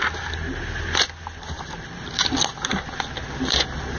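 Glossy catalog pages being turned by hand: a few short, crisp paper snaps and rustles spread across a few seconds.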